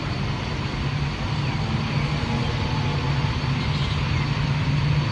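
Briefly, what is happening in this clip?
A steady low engine drone with a thin continuous high whine over it, holding even with no rise or fall.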